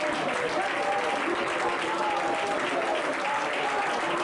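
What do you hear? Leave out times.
A small congregation clapping steadily while many voices pray and call out aloud at the same time, a continuous overlapping din with no single voice leading.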